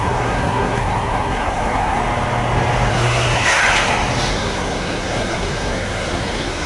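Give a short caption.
Steady background noise of machinery on a factory floor, a constant hum and rush.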